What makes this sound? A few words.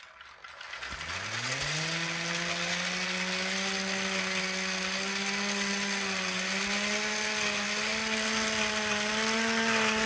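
air raid siren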